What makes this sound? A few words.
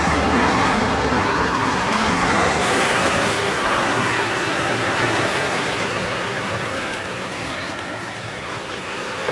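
traffic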